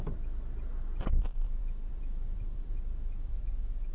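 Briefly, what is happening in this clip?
A stopped car's engine idling, heard from inside the cabin.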